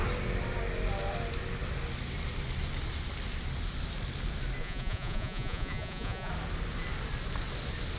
From the station platform, To the station exit, Across the square in front of the station
Changhua County, Taiwan, 19 January